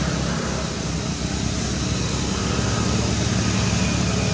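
Steady background noise: a low, even motor hum under a broad hiss, with no distinct events.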